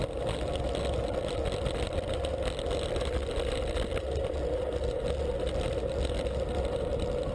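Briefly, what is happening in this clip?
Steady wind noise buffeting a handlebar-mounted action camera's microphone on a road bicycle descending at speed, a constant loud rush over a low rumble.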